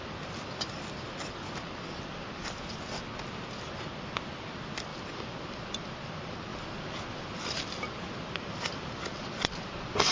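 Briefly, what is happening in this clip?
A knife blade shaving curls off split wood sticks to make feather sticks.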